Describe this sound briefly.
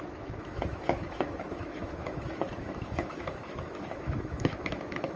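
A metal utensil stirring thick yogurt in a plastic bowl, with quick light clicks and scrapes against the bowl's sides and bottom.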